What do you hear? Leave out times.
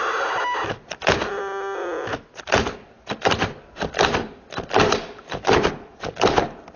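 A DeWalt and a Milwaukee cordless drill locked chuck to chuck, driving against each other under stall load.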